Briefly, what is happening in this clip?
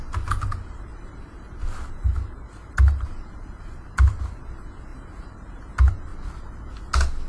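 Typing on a computer keyboard.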